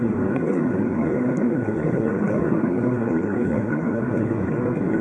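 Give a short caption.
Cabin noise of a Boeing 737-800 climbing out, heard from over the wing: its CFM56-7B turbofans running steadily at climb thrust, a constant rush of air with a few steady hum tones underneath.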